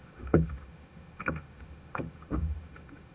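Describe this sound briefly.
Small waves slapping against the plastic hull of a Hobie kayak.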